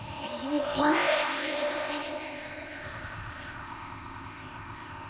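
Propeller-driven aircraft flying past: a humming tone with a whoosh swells to its loudest about a second in, then fades slowly as its pitch sinks slightly.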